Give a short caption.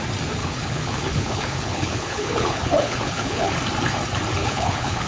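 Steady rush of water from a pool's fountain spouts spraying and splashing into shallow water.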